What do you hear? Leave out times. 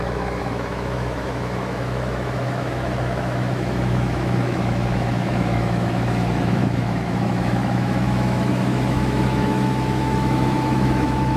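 Farm tractor's diesel engine running under load, driving a rear PTO-powered Denis Cimaf mulcher through low vegetation: a steady engine hum that grows gradually louder.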